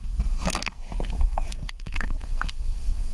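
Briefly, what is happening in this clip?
Lake water splashing and sloshing right at the camera as it dips below the surface while a crappie is released: many short sharp splashes over a steady low rumble.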